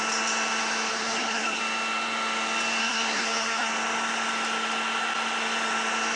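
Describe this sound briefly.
Garden Gear 1800 W electric push leaf vacuum running steadily in vacuum mode, sucking straw up off artificial grass. Its motor keeps up a steady hum and whine over a dense rush of air.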